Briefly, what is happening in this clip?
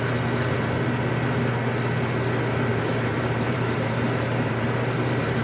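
A steady low hum with an even rushing noise over it, holding at one level without change.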